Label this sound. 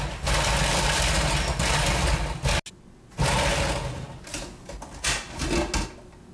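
food processor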